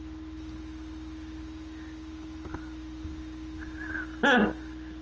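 A faint steady hum on one tone, with a single brief, loud, rising squeal of a voice about four seconds in.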